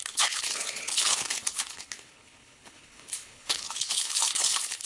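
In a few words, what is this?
card wrapper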